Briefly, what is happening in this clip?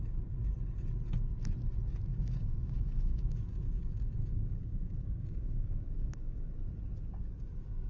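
Steady low rumble heard inside a car driving slowly over a bumpy grass-and-dirt field track, with scattered light clicks and rattles from the cabin.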